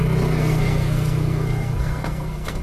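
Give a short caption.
A glazed ceramic pot set on a metal display turntable: a few light knocks.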